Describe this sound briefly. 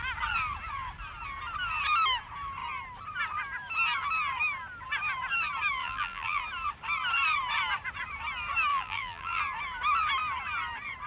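A flock of gulls calling over one another: many short, falling calls overlap densely without a pause.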